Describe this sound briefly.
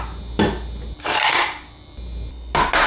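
Curved wood-and-brass pieces being handled and fitted together on a tabletop: a string of clacks and knocks.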